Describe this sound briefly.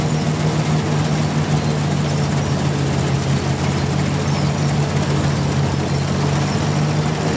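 Fordson Super Dexta's three-cylinder diesel engine running steadily under load while driving a side-mounted JF MS5 combine harvesting wheat.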